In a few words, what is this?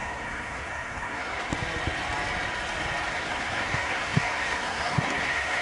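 model train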